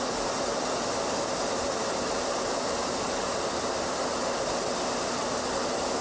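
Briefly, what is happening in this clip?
Steady rushing roar of aircraft in flight, jet engine and airflow noise with no changes in pitch.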